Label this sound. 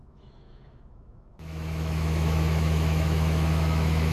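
aircraft engine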